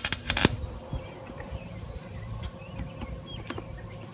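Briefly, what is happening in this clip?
Stick-welding arc on a scooter's cracked steel muffler pipe: a run of short crackling sputters as the rod is struck.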